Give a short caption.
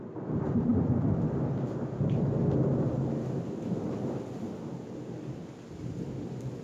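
Rolling thunder.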